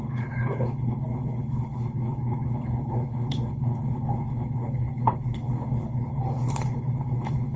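A cat meowing a few times over a steady low hum, with light clicks and one sharper click about two-thirds of the way through.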